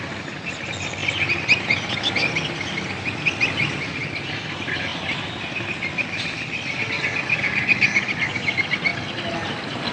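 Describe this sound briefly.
Outdoor waterside ambience: a steady background noise with a dense run of high chirping calls from small creatures.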